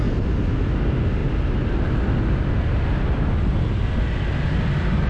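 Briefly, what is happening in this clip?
A moving Yamaha motor scooter: steady wind rush and road and engine noise on a camera held out beside the rider.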